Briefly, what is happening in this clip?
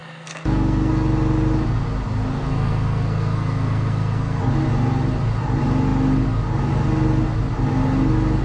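Drain-jetting unit's engine running steadily while it drives a high-pressure water jet through a just-cleared manhole outlet.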